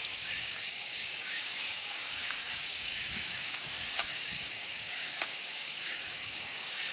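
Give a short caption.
A dense insect chorus: a steady, high-pitched buzzing.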